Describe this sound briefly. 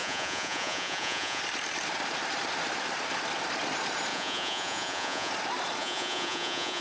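Steady engine noise of busy street traffic.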